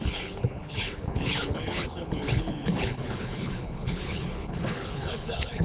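Kitchen knife blade drawn along a paddle strop in repeated dry, rasping strokes, about two a second: the stropping stage that finishes the edge after whetstone sharpening.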